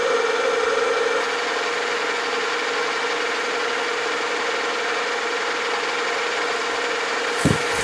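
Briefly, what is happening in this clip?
Metal lathe running with a steady whine from its drive, turning a large metal workpiece.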